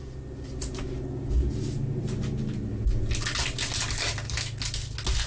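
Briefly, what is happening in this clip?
Plastic trading-card sleeve and a few dull knocks as a card is handled.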